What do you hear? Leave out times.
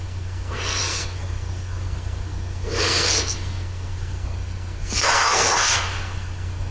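A woman blowing up a rubber balloon by mouth: four rushes of breath, the later ones louder and longer.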